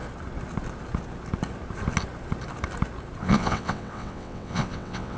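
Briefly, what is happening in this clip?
Mountain bike tyres rolling over loose stones and gravel: faint, irregular crunching with scattered clicks and knocks of rock.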